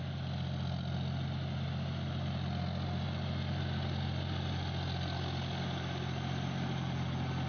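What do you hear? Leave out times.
John Deere tractor's diesel engine running steadily under load while it drives a rotary tiller through flooded paddy mud.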